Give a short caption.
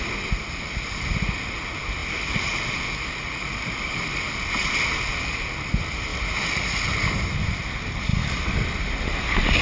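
Water rushing and hissing past the hulls of a racing multihull sailboat under way, a steady rush with wind on the microphone.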